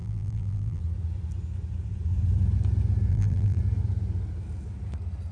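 Dodge Dakota pickup's engine running with a low note under the load of towing a car on chains, swelling louder about two seconds in as the truck pulls away, then easing off.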